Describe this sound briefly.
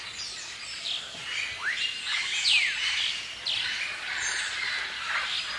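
A chorus of birds chirping and calling over one another, with rapid high chirps, many of them sweeping downward, and a few short held whistles.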